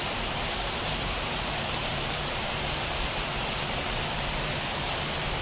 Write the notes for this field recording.
Metabolic Studio Sonic Division Archives: Recording of crickets taken at night on bank of Owens River. Recorded on Zoom H4N